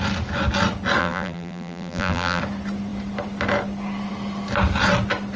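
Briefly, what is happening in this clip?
Knife cutting sausage on a plastic cutting board: irregular scraping and chopping strokes.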